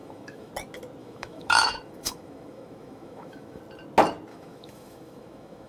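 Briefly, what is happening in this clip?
A drinking glass clinks and knocks against a table, with one sharp knock as it is set down.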